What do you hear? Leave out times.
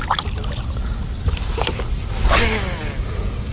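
A fishing rod cast with a baitcasting reel.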